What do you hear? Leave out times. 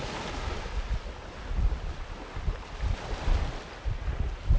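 Small waves washing up on a sandy beach, the wash swelling and fading, with wind gusting on the microphone.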